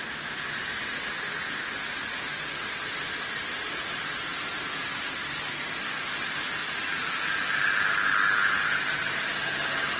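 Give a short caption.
Märklin H0 model trains running on analog metal M-track.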